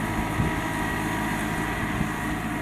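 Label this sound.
tractor engine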